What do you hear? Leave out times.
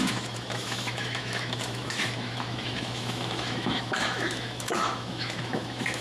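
Plastic clacks and knocks from a small dog tussling with a wheeled robot toy dog.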